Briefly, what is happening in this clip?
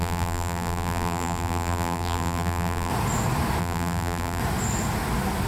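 Outdoor ambience: a steady low rumble, with scattered faint, very high short chirps several times.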